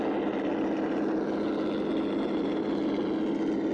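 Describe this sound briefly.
Simulated V8 engine sound from an RC crawler's ESS-One sound module, running steadily with a pitch that wavers slightly, mixed with the electric drivetrain's whine as the truck drives.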